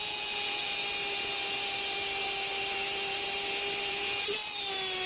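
Spanish-language radio football commentator's drawn-out goal cry, one long high held note that signals a goal, with a brief break about four and a half seconds in and a slight fall in pitch near the end.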